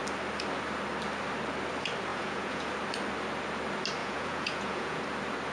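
Carving knife taking small cuts from a basswood blank: a handful of short, sharp clicks at irregular moments as the blade comes through the wood, over a steady background hiss.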